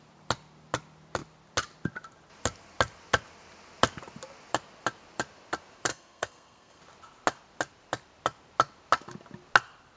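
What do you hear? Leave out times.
Splitting kindling with a wooden baton and blade.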